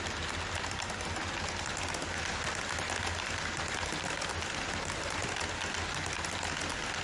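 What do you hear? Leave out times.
HO-scale model train cars rolling on KATO Unitrack sectional track: a continuous, dense clatter of small wheels over the rail joints. A steady low hum runs underneath.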